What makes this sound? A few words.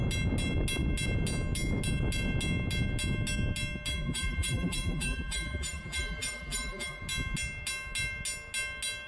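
crossing bell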